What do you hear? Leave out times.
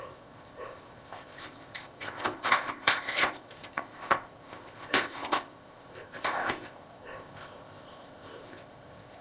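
Clicks, knocks and scrapes of hands working the rototiller's V-belt around its pulley and steel belt-guide bracket.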